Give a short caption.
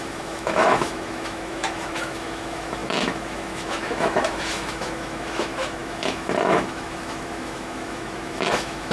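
Paintbrush dabbing and scrubbing oil paint onto a canvas stretched on an easel.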